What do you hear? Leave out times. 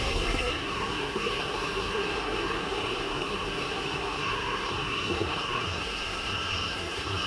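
Ducati Hyperstrada motorcycle cruising steadily: its L-twin engine running under a continuous rush of wind over the microphone and road noise.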